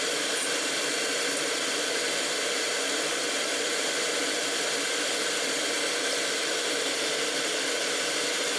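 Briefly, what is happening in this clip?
Range hood exhaust fan running with the gas burner lit under a wok: a steady whooshing hiss with a constant hum.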